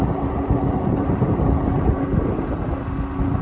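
Moped-style electric bike riding at about 17 mph: wind buffeting the microphone and road noise, with a steady hum from the bike's electric motor.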